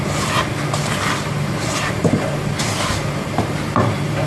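Spatula folding sponge-cake batter in a stainless steel mixing bowl: faint, soft strokes through the batter and against the bowl, with one sharper tap about four seconds in.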